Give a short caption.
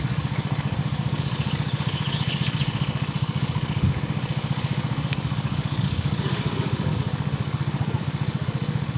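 A small engine running steadily, a low hum with a rapid, even chug that does not change.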